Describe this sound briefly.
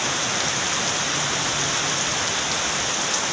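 Steady rain falling, an even hiss that holds without breaks.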